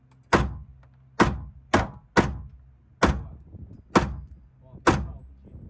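Semi-automatic pistol fired in a steady string of about eight shots, roughly one a second, with two close together about two seconds in. Each shot has a short echoing tail in the enclosed range.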